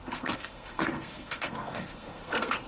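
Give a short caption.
Round plastic trays of an electric food dehydrator being handled and stacked, with scattered light clicks and knocks as the trays are set onto one another.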